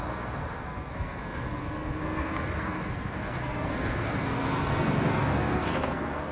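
Articulated lorries driving past close by on a roundabout: diesel engine and tyre noise that builds to its loudest about five seconds in as a tractor unit and trailer go by, then eases off.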